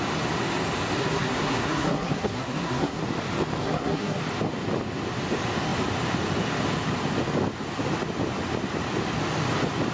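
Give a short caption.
Steady rush of air around a Schweizer 2-33 training glider's cockpit in engineless flight, heard as loud wind noise on the microphone.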